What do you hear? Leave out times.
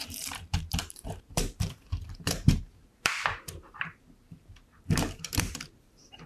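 Plastic LEGO Technic parts clicking and snapping together by hand, with rattling and scraping as beams, pins and a motor are fitted, in an irregular run of sharp clicks with short pauses.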